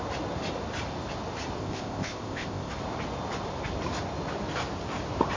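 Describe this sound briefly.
Footsteps scuffing on an outdoor tennis court, a quick run of light scraping steps, over a steady outdoor background hiss.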